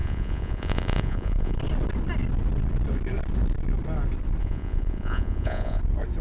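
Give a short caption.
Car interior noise while driving: a loud, steady low rumble of engine and road, with faint voices now and then.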